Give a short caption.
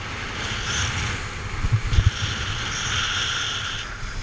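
Skis or board edges sliding and scraping over hard-packed snow on a fast run down a piste, the hiss swelling and easing with each turn, with wind rumbling on the microphone.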